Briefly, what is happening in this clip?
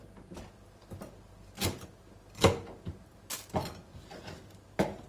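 Kitchen knife slicing a green bell pepper on a wooden cutting board: irregular sharp knocks of the blade striking the board, some in quick pairs.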